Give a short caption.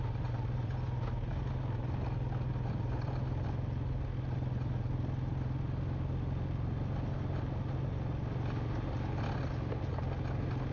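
A 2001 Honda Recon 250 ATV's single-cylinder four-stroke engine running steadily under way on a dirt trail, its engine note holding even throughout.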